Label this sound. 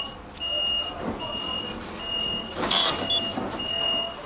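door warning beeper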